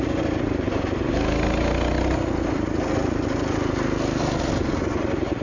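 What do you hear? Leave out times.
Mini bike's small engine running under way.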